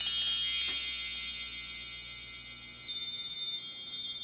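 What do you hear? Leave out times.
High, shimmering chimes: a quick rising run of bell-like tones.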